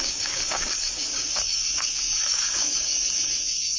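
Steady, high-pitched chirring of insects, with a sharp click about halfway through.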